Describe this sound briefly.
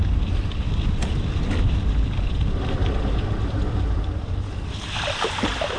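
Vehicle driving along a muddy dirt track, with steady rumble and wind noise on the microphone.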